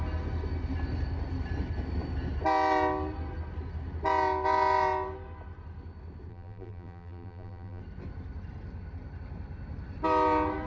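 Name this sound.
locomotive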